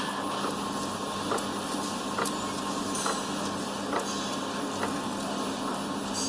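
Flexographic label printing press running: a steady mechanical hum with occasional light clicks.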